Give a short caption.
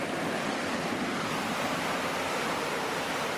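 Petit AccuTrac 360 touchless car wash spraying high-pressure water over a car, a loud steady hiss of spray with a low pump hum beneath.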